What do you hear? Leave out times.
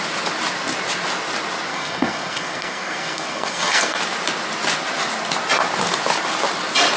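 A sheet of printer paper being folded and creased by hand, giving scattered short rustles and crinkles.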